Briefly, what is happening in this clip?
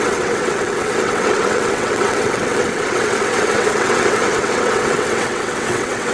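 Minibike's small gasoline engine running steadily on a 50/50 alcohol-gasoline fuel mix, unmodified, as the bike is ridden.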